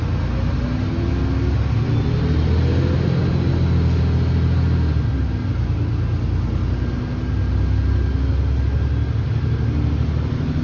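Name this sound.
bus engine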